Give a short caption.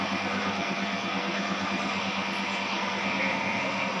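Electric suction machine running with a steady hum while a newborn's mouth and nose are being suctioned through a thin catheter.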